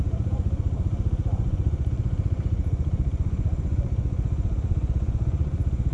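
Bajaj Dominar 400's single-cylinder engine running steadily at an even pulse as the motorcycle rolls along.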